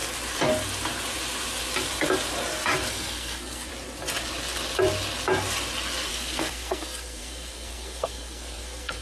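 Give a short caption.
Chicken pieces sizzling as they fry in a nonstick pan, while a plastic spatula turns them over, with irregular sharp taps and scrapes of the spatula against the pan.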